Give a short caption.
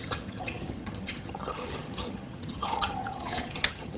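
Close-miked eating of sambal-drenched fried chicken: meat torn apart by gloved hands and bitten, with wet, sticky chewing and many sharp clicks and crackles.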